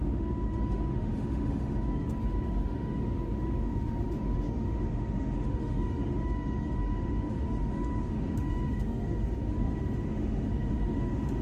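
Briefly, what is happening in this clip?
Cabin noise inside an Airbus A320 climbing out after takeoff: a steady rumble from the jet engines and rushing air.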